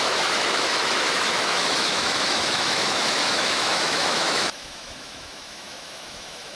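Floodwater rushing across a road in a loud, steady rush. About four and a half seconds in it cuts abruptly to a quieter, steady rush of water.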